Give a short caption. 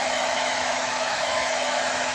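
Handheld hair dryer running steadily: an even rush of air over a constant motor whine.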